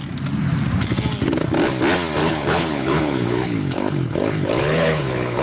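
Honda CRF four-stroke dirt bike being kick-started: a second or so of clattering, then the engine catches and is revved up and down in quick blips.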